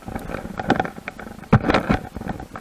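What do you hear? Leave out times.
Mountain bike ridden over a dirt singletrack trail: the frame and parts clatter and tick continuously over the rough ground.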